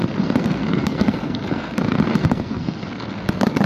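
Fireworks going off: a dense, continuous crackle of sharp pops and cracks over a steady rush, with a cluster of louder cracks about three and a half seconds in.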